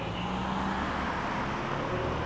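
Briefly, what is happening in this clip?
Road traffic.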